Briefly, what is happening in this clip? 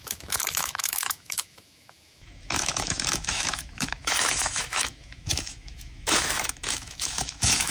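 Clear plastic packaging bags and wrap crinkling and rustling as small items are handled and packed.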